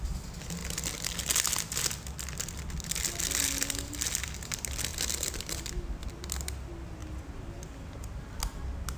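Plastic packaging bags crinkling irregularly as a hand handles and shifts plastic-wrapped squishy toys, heaviest in the middle.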